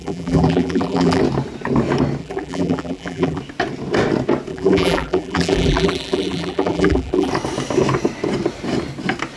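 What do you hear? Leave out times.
Plastic hull of a toy RC tank being handled during a repair: a run of irregular clicks, taps and small knocks.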